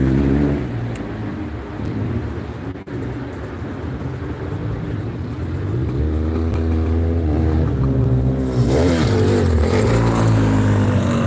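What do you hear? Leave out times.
Motocross sidecar outfits racing on the track, their engines revving up and down through the gears.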